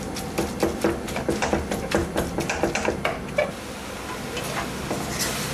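Wooden spatula scraping and tapping against a metal kadai as minced mutton is stirred, a quick run of several strokes a second, with a hiss of the meat sizzling near the end as its water cooks off.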